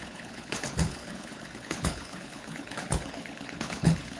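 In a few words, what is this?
model engine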